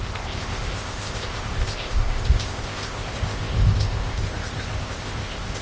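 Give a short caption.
Steady heavy rain, with single drops ticking sharply through it. Underneath runs a low rumble of distant thunder that swells a few times.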